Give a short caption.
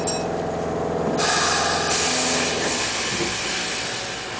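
Classic Blackpool tram heard from aboard: a steady hum.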